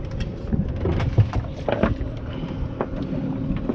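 Boat engine running with a steady low hum, with short knocks and clicks scattered through it.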